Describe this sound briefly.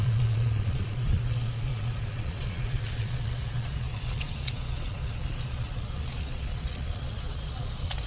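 An approaching diesel train.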